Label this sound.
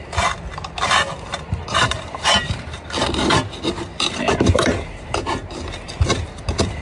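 scraping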